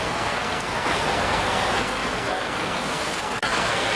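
Steady city street noise: road traffic with the indistinct voices of people standing about, broken by a sudden brief dropout near the end.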